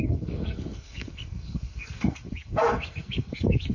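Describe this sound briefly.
Duckling peeping over and over in short, high calls.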